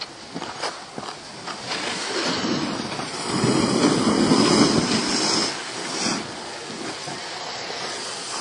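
Skis sliding and scraping over packed snow, a steady rushing that grows louder for about two seconds in the middle.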